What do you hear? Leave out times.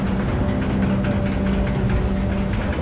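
Log flume ride heard from inside a boat.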